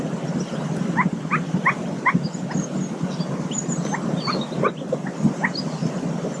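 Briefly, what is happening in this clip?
Mallard ducklings peeping in short high chirps from the nest under the brooding hen, scattered throughout, with a few sharp clicks and a low rough rustling noise underneath.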